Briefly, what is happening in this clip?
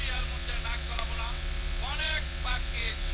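Loud, steady electrical mains hum picked up by the stage sound system.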